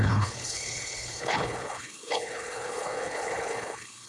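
Insignia portable DVD player's disc drive reading a newly loaded disc: two faint clicks under a second apart, then a faint whine that slowly rises in pitch as the disc spins up.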